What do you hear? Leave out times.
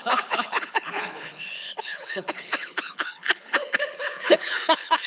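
People laughing, in quick repeated bursts of laughter.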